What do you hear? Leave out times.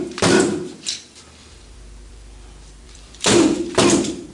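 Nunchaku striking hand-held padded strike pads.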